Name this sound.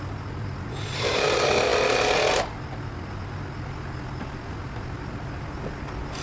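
power tool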